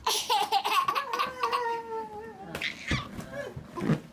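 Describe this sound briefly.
A one-year-old child laughing.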